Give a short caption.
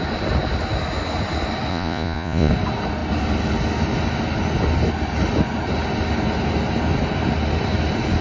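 JCB 3CX backhoe loader's diesel engine running under hydraulic load while the backhoe digs.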